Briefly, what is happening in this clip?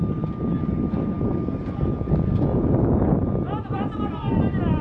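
Wind buffeting the microphone in a steady low rumble.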